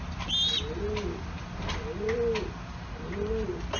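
Loft pigeons cooing: a steady run of low, repeated coos. Two short high chirps come about half a second in and near the end.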